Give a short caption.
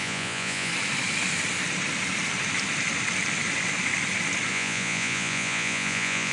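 Pressurised water spraying from a vertical split in a Kennedy fire hydrant's cast barrel, a steady hiss. The split is most likely a freeze crack, from water that froze inside the shut-off hydrant.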